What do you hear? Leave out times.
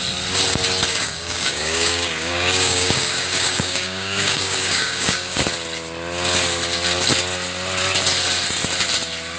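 Backpack brush cutter's small petrol engine running at high speed, its pitch rising and falling continually as the blade sweeps back and forth through thick grass.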